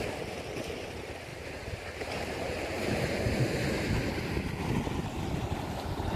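Sea waves washing and breaking against a rocky shore, a steady surf that swells a little about halfway through.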